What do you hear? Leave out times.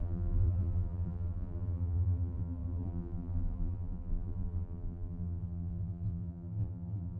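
Honda Civic Type R FK8's turbocharged 2.0-litre four-cylinder engine heard from inside the cabin, pulling hard through the gears.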